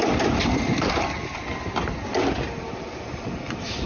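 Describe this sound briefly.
Front-loading garbage truck running at the curb, its engine rumbling steadily while its front-fork carry can and arm make a series of clanks and knocks.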